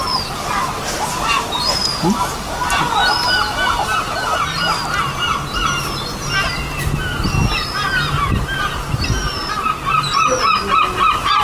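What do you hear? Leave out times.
Herring gulls calling.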